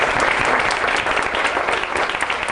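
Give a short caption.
An audience applauding: many hands clapping at once.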